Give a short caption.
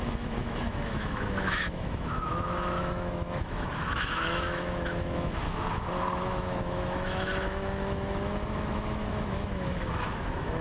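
1992 Mazda Miata's 1.6-litre four-cylinder engine run hard through an autocross course, its pitch rising and falling again and again with throttle and gear changes. Tyres squeal at times through the turns.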